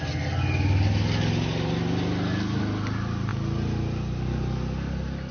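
A motor vehicle's engine running, a low hum that grows louder about half a second in and fades out near the end, followed by a single sharp click.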